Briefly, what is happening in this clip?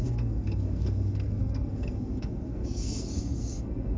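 Car engine and road rumble heard from inside the cabin as the car pulls away from a standstill. The engine note climbs and drops back several times as it gets under way.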